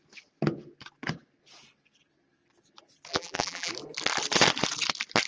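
A few light knocks and clicks from cards being handled. About three seconds in, a hockey card pack's foil wrapper is torn open and crinkled loudly.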